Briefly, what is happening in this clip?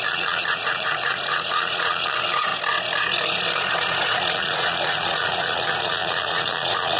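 Scroll saw running with a spiral blade, cutting through the wall of a cherry wood bowl in a steady fast chatter.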